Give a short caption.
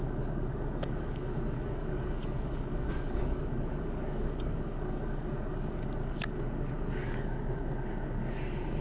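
Mercedes-Benz Citaro city bus's rear-mounted engine idling steadily with the bus standing still.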